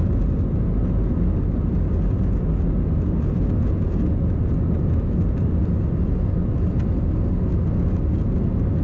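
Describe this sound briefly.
Airbus A321-211's CFM56 turbofan engines at takeoff thrust, heard inside the cabin from a window seat over the wing.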